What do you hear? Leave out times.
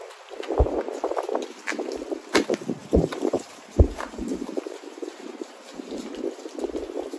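Close handling noise of denim char cloth, a chert flake and a dry fibrous tinder bundle being worked in the hands: uneven rustling and crackling with many small sharp clicks.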